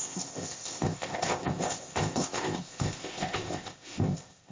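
Cardboard tablet box being handled and opened: the box scraping, rubbing and knocking as it is tipped over and its inner packaging is slid out, with a sharp knock a little after four seconds in.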